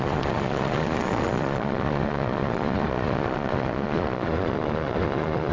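Steady drone of a large container ship passing close by, a low engine hum mixed with even noise, growing slightly louder near the end.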